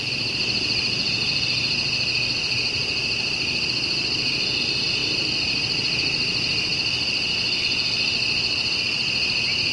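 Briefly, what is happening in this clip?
Night chorus of insects: a steady, high, continuous trilling in two pitches.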